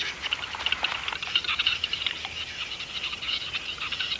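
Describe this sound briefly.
A dense, continuous chorus of high clicking and chattering animal calls.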